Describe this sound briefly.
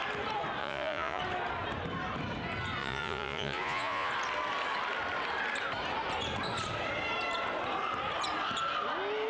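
Basketball game play on a hardwood gym court: the ball bouncing as it is dribbled, with a crowd's voices and shouts going on throughout.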